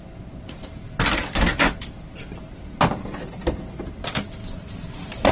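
A large knotted rawhide bone held crosswise in a dog's mouth knocking against a door and clattering the pet-door flap as the dog pushes through. It is a series of irregular knocks, with the loudest about five seconds in, as the bone strikes the door on both sides of the opening.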